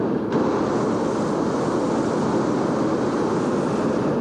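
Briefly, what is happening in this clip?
Hot-air balloon's propane burner firing.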